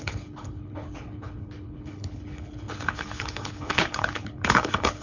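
Rustling, crinkling and clicking of kitchen handling over a bowl of minced meat, with louder clusters about four and five seconds in, over a steady hum.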